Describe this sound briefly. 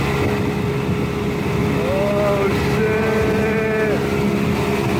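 Boat's outboard motor running steadily at speed while towing an inflatable tube, with wind and rushing water from the wake.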